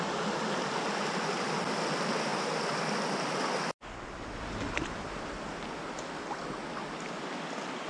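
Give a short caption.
Steady rush of a shallow creek running over rocks at a crossing.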